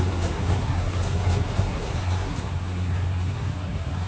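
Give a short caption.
Bizon Super Z056 combine harvester's SW-400 diesel engine running steadily with a deep hum, slowly fading as the machine moves off.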